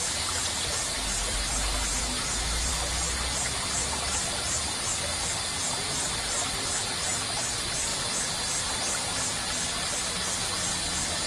Cicadas cry, The sound of the river, Traffic Sound
Zoom H2n MS+XY
Nantou County, Puli Township, 桃米巷37號, 7 June, ~09:00